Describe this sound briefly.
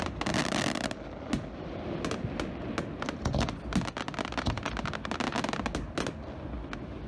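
Fireworks display: aerial shells bursting one after another, many sharp bangs over a continuous low rumble.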